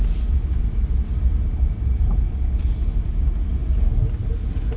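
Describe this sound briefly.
Off-road vehicle driving along a rough dirt track.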